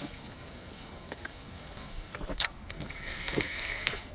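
Spinning reel being cranked in two short bursts, the stepped retrieve of a jig worked along the river bottom, after a single sharp click.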